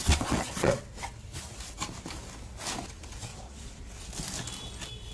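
A few sharp knocks of a cardboard shoebox being opened and handled, the loudest a little under a second in, followed by soft rustling of the paper wrapping inside.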